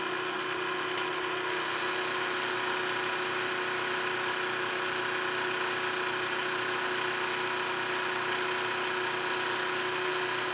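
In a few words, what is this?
milling machine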